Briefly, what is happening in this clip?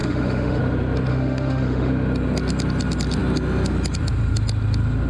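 Polaris Ranger XP 1000 UTV's twin-cylinder engine running steadily as the vehicle drives through tall grass, with muffled voices in the cab.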